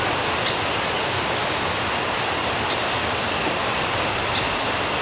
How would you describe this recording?
Birds, Sound of water, Zoom H2n MS+XY